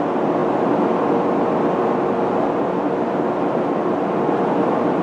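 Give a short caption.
N700A Shinkansen passing through the station at speed. A steady rumble with a few held tones as it approaches.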